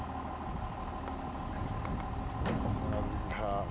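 A vehicle engine runs steadily at idle under a constant high-pitched hum, the machinery working the grain hopper trailer's side discharge into a truck.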